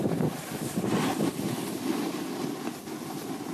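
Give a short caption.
Snowboard sliding and scraping over packed snow during a run, mixed with wind on the phone's microphone.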